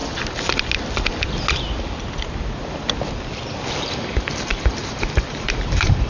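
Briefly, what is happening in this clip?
Grease gun being worked on a finish mower's caster and spindle grease zerks: faint scattered clicks and small knocks of the gun and its coupler.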